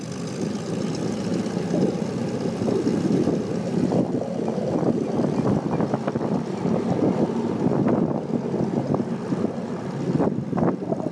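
Airboat engine and propeller running as the boat travels across the water, a steady rushing drone. Wind buffets the microphone in gusts near the end.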